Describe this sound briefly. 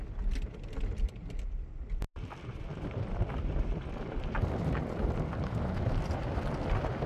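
Low rumble of a moving vehicle.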